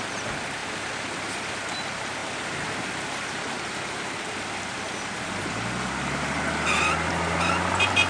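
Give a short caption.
An off-road SUV's engine pulling at low revs.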